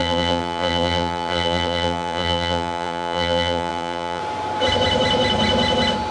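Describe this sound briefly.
Onefinity CNC router's stepper motors whining as the X axis is jogged in a string of short moves, about a dozen brief runs that start and stop abruptly, over a steady faint tone.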